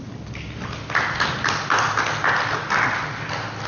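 Light, scattered hand-clapping from a small audience, starting about a second in: a few irregular claps over a thin haze of applause.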